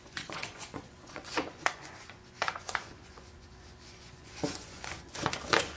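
Sheet of paper being handled and moved on a wooden work board: rustling and crinkling with scattered light taps and knocks.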